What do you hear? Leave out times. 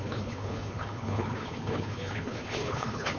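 Oil sizzling and bubbling steadily as semai (vermicelli) cakes deep-fry in a pan over low heat, with small crackles throughout.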